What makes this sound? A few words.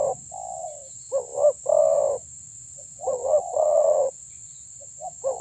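dove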